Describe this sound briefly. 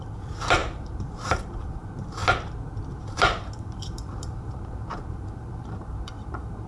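A vegetable peeler scraping along a raw carrot in repeated short strokes.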